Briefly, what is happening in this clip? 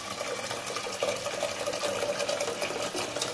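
Hot water poured in a steady stream from a kettle into a pressure cooker holding brown rice, splashing onto the rice as the pot fills.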